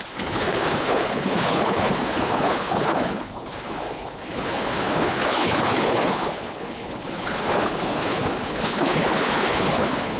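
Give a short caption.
Small sea waves breaking and washing up the beach.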